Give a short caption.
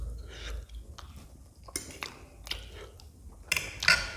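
Close-miked chewing of Maggi instant noodles and peas in irregular wet crackles, with short clicks of a fork against the plate as the last bits are gathered.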